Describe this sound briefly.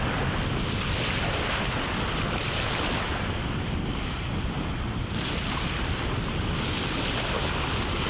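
Wind buffeting the microphone over small sea waves washing on a pebbly shore.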